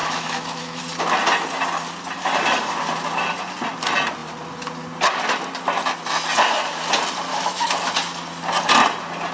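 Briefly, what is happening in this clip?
Caterpillar 345C L excavator's pulverizer jaw crushing reinforced concrete: irregular crunching and cracking as the concrete breaks, with chunks and rubble clattering down. Under it runs the steady hum of the excavator's engine.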